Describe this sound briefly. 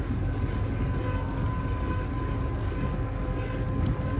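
Škoda 14Tr08/6 trolleybus running at speed, heard inside its cabin: a steady electric whine from the drive over a continuous rumble of tyres and road.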